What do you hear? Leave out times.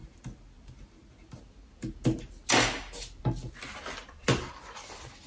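A watercolour sheet on a spiral-bound pad handled on a glass desktop: a few light knocks and clicks with paper rustling.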